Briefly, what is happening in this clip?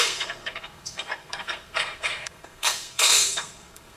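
Steel parts, magnetized spacers and clamps being set down and shifted on a steel fixture welding table: scattered metallic clicks and clanks. A few louder clanks ring briefly.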